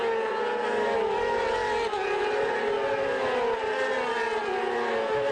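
A pack of racing motorcycles running at high revs, several engines overlapping, their pitches rising and falling as the bikes accelerate and change gear through the corner.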